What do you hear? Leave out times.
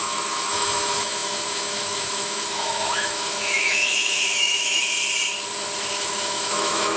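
Schaublin lathe running steadily with a high, even whine while a small brass nut is turned and drilled.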